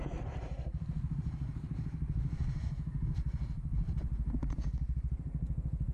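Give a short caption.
Side-by-side utility vehicle's engine idling steadily with an even low pulse. A few brief clicks come over it.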